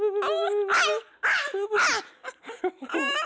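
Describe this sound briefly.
Japanese Chin dog 'talking'.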